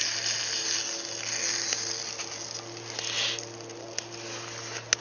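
An egg-battered ham and cheese sandwich sizzling in a hot cast-iron frying pan, the sizzle flaring up suddenly as it is turned onto its uncooked side and dying down after about three and a half seconds. A single sharp click near the end.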